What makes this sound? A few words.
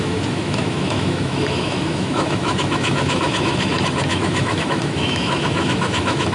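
scratch-off ticket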